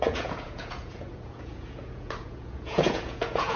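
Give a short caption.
Cardboard box being unpacked by hand.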